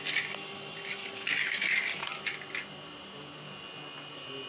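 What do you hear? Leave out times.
A kitten playing with a toy mouse on a vinyl floor.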